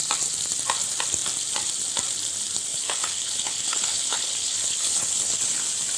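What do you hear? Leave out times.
Chopped onions and tomatoes sizzling in hot oil in a nonstick kadai as they are stirred in.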